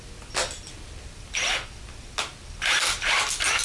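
Clicks and rattles of a cordless drill with a cylinder hone being handled, with no motor running: a few separate sharp clicks, then a quick run of clicks and rattles about three seconds in.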